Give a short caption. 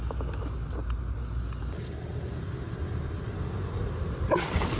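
New quarter-turn outdoor hose bib opened.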